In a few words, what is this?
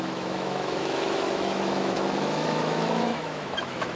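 truck engine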